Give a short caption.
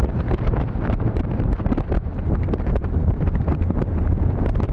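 Motorcycle engine running steadily at cruising speed, heard from the rider's seat, under heavy wind buffeting on the microphone.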